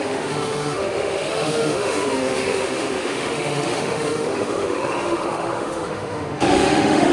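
Racing motorcycle engines running at high revs on the circuit, a steady drone that turns suddenly louder near the end.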